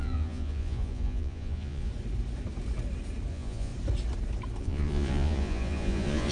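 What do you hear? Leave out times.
Car interior noise while driving slowly over an unpaved sandy road: a steady low rumble of engine and tyres.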